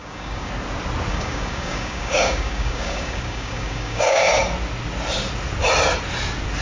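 A man breathing forcefully through kettlebell snatches with a 32 kg bell, one sharp breath every second or two. The loudest breath comes a little past the middle.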